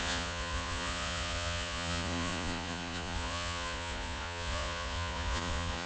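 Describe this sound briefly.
Rolls-Royce Meteor V12 engine of The Beast idling, a steady low drone.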